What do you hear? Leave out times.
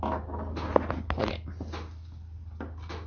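Scattered light clicks and knocks of hands handling battery-charger clamps, leads and the plug, over a steady low hum.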